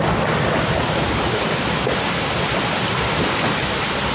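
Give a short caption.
Steady rushing of a sandstone creek running over rocks and small cascades.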